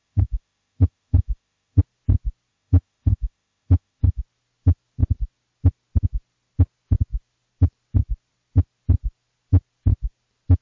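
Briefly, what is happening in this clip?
Heart sounds at the lower left sternal border beating steadily at about 75 a minute.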